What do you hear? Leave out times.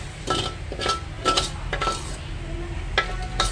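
Metal spoon scraping and clinking against the inside of an aluminium wok, scooping out fried mắc mật leaves left in the oil: a string of irregular sharp clinks, some with a brief ring. A steady low hum runs underneath.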